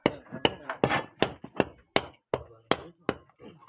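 A hard tool striking repeatedly, about a dozen sharp blows at roughly three a second.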